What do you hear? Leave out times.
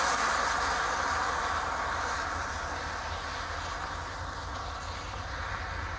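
Union Pacific diesel locomotives running slowly on approach.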